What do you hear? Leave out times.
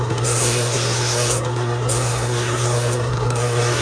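Spinning sanding drum with a steady motor hum, while a sycamore lure blank is pressed against the sleeve. The sanding hiss comes and goes in short repeated passes as the blank is turned.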